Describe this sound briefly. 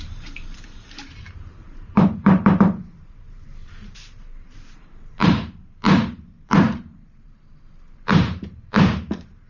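Steel tube from a dismantled car shock absorber knocked end-down on a workbench to shake out the oil and grime inside. There is a quick run of four knocks.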